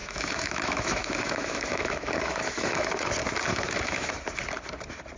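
Paper flour bag and foil Mylar bag crinkling and rustling as flour is poured from the paper bag into the Mylar bag, a dense crackle of small clicks that dies away near the end.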